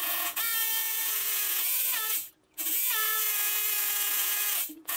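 DEKO rotary hammer drilling into old Soviet-era concrete with a worn, rusty bit: a steady motor whine that runs in two stretches, with a brief break about halfway through.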